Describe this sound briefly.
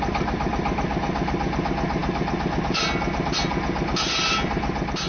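An engine running steadily with a rapid even pulse, broken by about five short bursts of hissing.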